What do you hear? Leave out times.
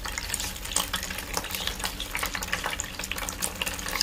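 Water draining from a small tube at the bottom of a plastic bottle and dripping into a basin: a faint, steady patter of many small, irregular drips. The draining water is what pulls the cigarette smoke down into the bottle.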